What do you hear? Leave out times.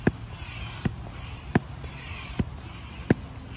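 Hand pump inflating an inflatable kayak's drop-stitch floor, which is pumped to 6 PSI.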